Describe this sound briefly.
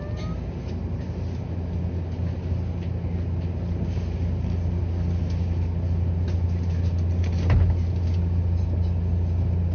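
Running noise inside a JR 383 series limited express electric train car.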